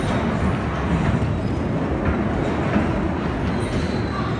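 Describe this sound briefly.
Electric bumper cars running around the rink: a steady rumble of motors and wheels on the floor, with a few sharp knocks and clacks.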